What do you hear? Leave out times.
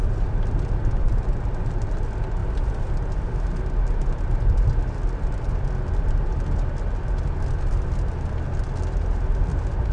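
Steady low rumble of a car driving on a wet road, heard from inside the cabin.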